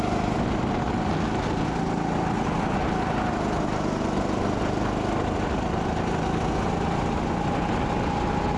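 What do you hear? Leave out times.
Go-kart engine running hard at racing speed.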